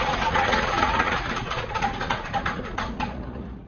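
A hand-spun prize wheel clicking rapidly as the pins on its rim pass the pointer. The clicks slow near the end and stop just before four seconds.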